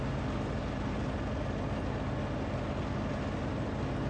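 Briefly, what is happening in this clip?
John Deere riding lawn tractor's engine running steadily while mowing, a constant even drone.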